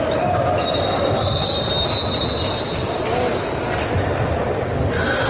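Basketball game in a gym: the ball bouncing on the hardwood against a steady haze of hall noise, with high squealing tones, the strongest running from about one to three seconds in, typical of sneakers squeaking on the court floor.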